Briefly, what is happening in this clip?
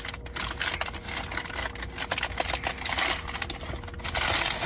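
Black plastic mailer bag crinkling and rustling as it is pulled open by hand and a cardboard box is drawn out of it, in an irregular run of crackles and clicks.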